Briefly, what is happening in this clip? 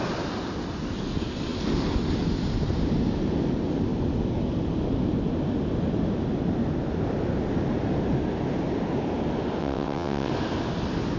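Ocean surf washing onto the beach, with wind buffeting the microphone. The noise is steady and swells now and then as waves break.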